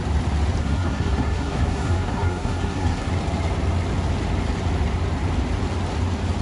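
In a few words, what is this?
ambient noise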